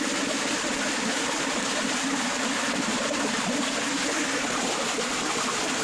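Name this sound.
stream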